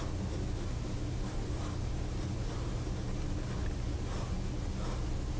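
Graphite pencil sketching on sketchbook paper: faint, short scratchy strokes at an uneven pace, roughly two a second.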